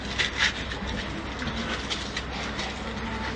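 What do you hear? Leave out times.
A low steady hum with a few brief, soft rustling and handling noises.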